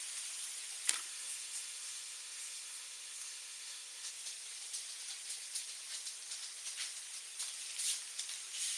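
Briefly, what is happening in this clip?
Diced bell peppers, onion and tomato sizzling in hot olive oil in a preheated frying pan, a steady hiss. A few sharp clicks and knocks break through it.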